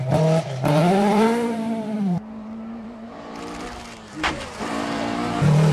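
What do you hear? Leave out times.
Rally car engines revving hard in a run of short clips. Each engine note climbs and drops repeatedly through gear changes and lift-offs, and the sound cuts off abruptly between clips.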